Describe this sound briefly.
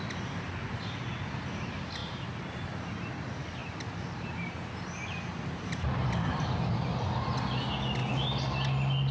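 Outdoor ambience.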